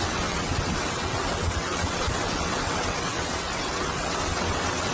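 Heavy tropical rain falling as a steady, even hiss, with a few brief low thumps near the start and about one and a half seconds in.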